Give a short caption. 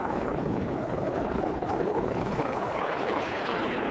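Loud, steady wind rushing over the camera microphone from the airflow of a tandem paraglider in flight.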